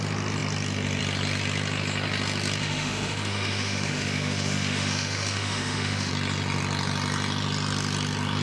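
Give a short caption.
Antique Farmall tractor engine running at a steady speed with the pulling sled hitched.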